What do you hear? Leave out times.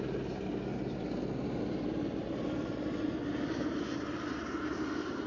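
Low-flying aircraft passing over.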